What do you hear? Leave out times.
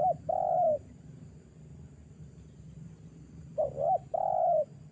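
Spotted dove cooing.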